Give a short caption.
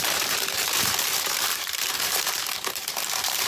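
Plastic bags of diamond-painting drills crinkling and rustling as they are handled and pressed back into their clear plastic packaging.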